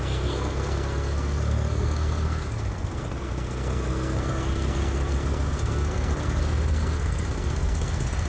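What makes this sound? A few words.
motorcycle engine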